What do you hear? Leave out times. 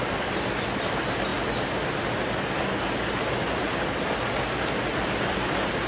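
Steady rain falling on rainforest foliage, a continuous even hiss.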